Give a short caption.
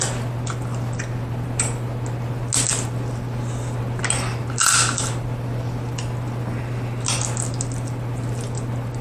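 Close-up eating of snow crab legs: irregular crunches and cracks of shell being bitten and snapped apart by hand, with chewing between them. A steady low hum runs underneath.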